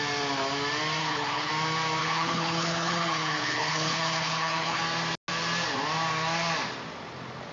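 Chainsaw running at high revs, its pitch wavering up and down as it cuts through the top of a tall tree, then stopping about six and a half seconds in.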